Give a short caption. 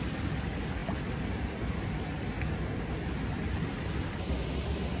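Steady rush of flowing water, with a low, unsteady rumble underneath.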